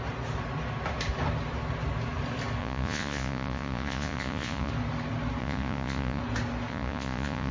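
Dillon XL650 casefeeder running: a steady electric-motor hum with scattered sharp clinks of brass cases in the rotating plastic bowl.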